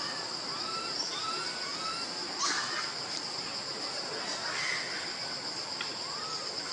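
A steady, high insect drone. Over it, short arched whistle-like calls come in runs of three or four, once early and again near the end, with a brief rustle about two and a half seconds in.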